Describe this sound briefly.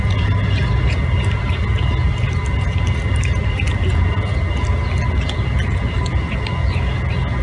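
Cat chewing raw chicken wings: a run of small, irregular wet clicks and crunches over a steady low background rumble.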